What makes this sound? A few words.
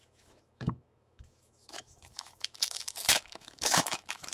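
pack wrapper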